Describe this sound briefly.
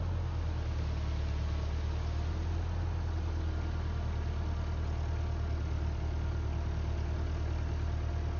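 Tractor engine running steadily while it lifts and places round hay bales onto a feed wagon, its pitch and level changing abruptly a few times.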